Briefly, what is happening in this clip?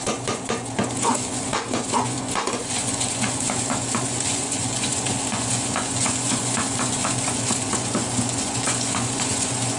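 Fried rice sizzling in a frying pan while a spatula stirs and scrapes through it.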